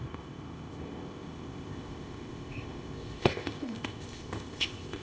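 Tennis serve on a hard court: a single sharp crack of the racket striking the ball about three seconds in, the loudest sound, followed by several fainter knocks of the ball bouncing and being hit back.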